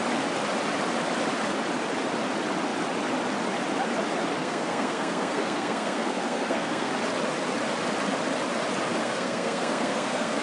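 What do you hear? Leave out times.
Shallow, rocky hill river rushing steadily over stones and small riffles.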